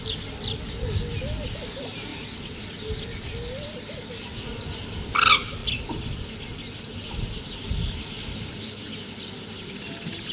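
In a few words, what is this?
bird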